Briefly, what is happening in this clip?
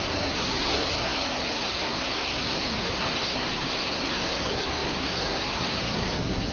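Loud, steady rush of wind over an onboard camera microphone on a motorcycle ridden at speed, an even hiss with no engine note standing out.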